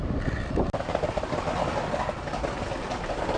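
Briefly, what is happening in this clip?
Skateboard wheels rolling over stone paving slabs.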